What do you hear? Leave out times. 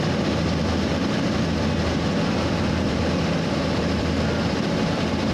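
Heavy diesel engine of a road roller running steadily while the machine travels, a constant loud drone with a strong low rumble.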